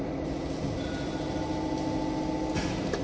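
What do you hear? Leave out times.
Electro-hydraulic servo press brake running: a steady hum of its hydraulic pump and motor.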